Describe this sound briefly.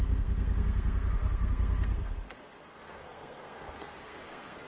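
Honda Africa Twin's 1084 cc parallel-twin engine running loud and low.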